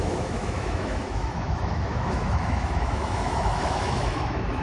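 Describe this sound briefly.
Helicopter passing overhead: a steady low rotor chop and engine noise that eases slightly as it moves off into the distance.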